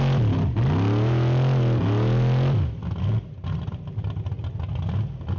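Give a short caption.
Big-block Chevy V8 of a rock bouncer buggy revved hard and repeatedly under full throttle, its pitch surging up and falling back in quick bursts as it claws up the hill.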